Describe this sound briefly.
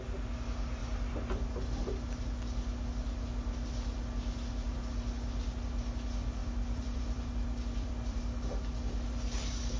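Miller Industries Vulcan 950 rotator tow truck's diesel engine running with the hydraulics working as the outriggers are stowed.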